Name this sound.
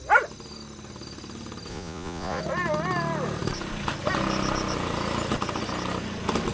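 scooter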